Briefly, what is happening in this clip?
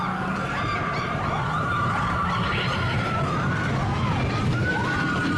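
Mine-train roller coaster running on its track: a steady low rumble under a long high wheel squeal, with riders screaming and whooping throughout.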